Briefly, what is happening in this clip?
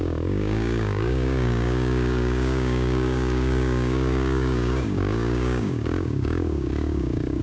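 Sport quad (ATV) engine heard close up from its handlebars while riding through sand.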